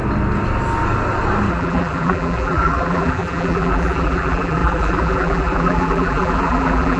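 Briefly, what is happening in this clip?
MTR M-train electric multiple unit accelerating away through an underground station. A traction motor whine slowly rises in pitch over the steady rumble of wheels on track, and the sound grows slightly louder as the train gathers speed.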